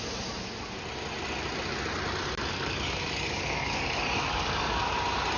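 A heavy vehicle's engine running steadily and growing gradually louder. A steady whine joins it about three seconds in.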